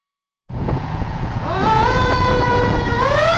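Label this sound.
fire engine siren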